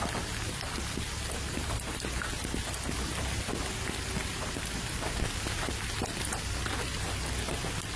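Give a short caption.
Steady rain falling on a puddle and wet ground.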